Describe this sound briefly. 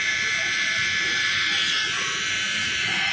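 Electric hair trimmer running with a steady buzz as its blade cuts short hair at the side of the head, fading the hair above the ear.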